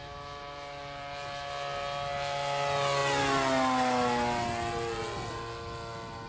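Radio-controlled model aeroplane's engine and propeller running as it makes a fly-by pass. It grows louder to a peak about three and a half seconds in, the pitch drops as it goes past, and then it fades.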